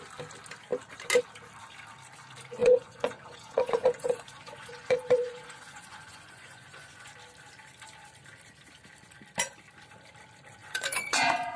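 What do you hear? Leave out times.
Metal clinks and knocks, some ringing briefly, as the right-side clutch cover of a Honda Revo Absolute is worked free of the engine case and lifted off.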